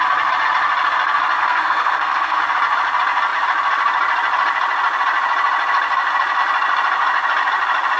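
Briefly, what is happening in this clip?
Sound decoder in a model Class 16 diesel locomotive playing a Class 15/16 diesel engine recording through a small bass-enhanced speaker, running steadily as the loco moves, thin in the bass.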